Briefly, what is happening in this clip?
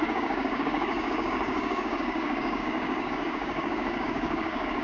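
Firefighting helicopter hovering over the water with a bucket on a line, its engine and rotor making a steady drone with several steady tones on top.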